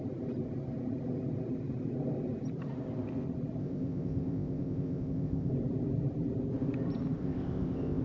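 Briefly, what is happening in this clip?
A steady low rumble with a hum runs throughout.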